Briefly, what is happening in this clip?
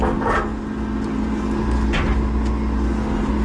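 Menzi Muck M335 walking excavator's diesel engine running steadily as the hydraulics work the arm, heard from the cab. Several short clanks and knocks cut through it.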